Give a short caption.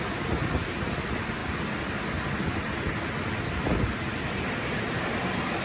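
Car wash tunnel equipment running: a steady, even rushing noise.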